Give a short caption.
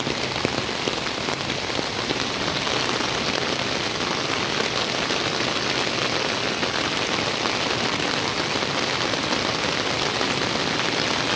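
Heavy rain pouring onto a flooded street, a steady dense hiss of the downpour striking standing water.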